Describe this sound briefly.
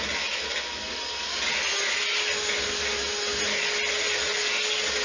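Electric hand mixer running, its beaters whipping coconut cream in a bowl.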